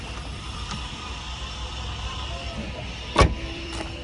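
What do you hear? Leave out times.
Sharp clicks and knocks of a Volkswagen Polo hatchback's boot and rear door latches being worked as they are opened, over a steady low background noise.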